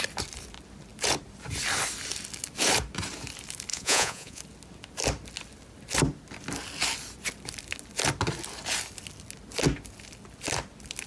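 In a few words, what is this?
slime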